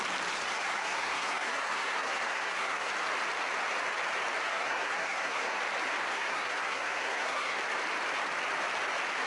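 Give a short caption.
A large audience applauding steadily.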